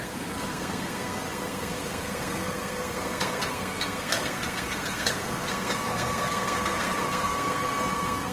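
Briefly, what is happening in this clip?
TCM hydraulic horizontal baler running: a steady hum from its motor and hydraulic pump.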